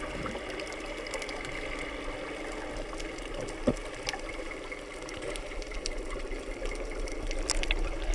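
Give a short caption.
Muffled water sounds picked up by an action camera held under water: sloshing and trickling with scattered small clicks.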